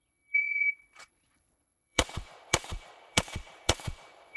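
A shot timer beeps to start, then a pistol fires four shots in two quick pairs, two on each target. A second timer beep near the end marks the end of the four-second par time.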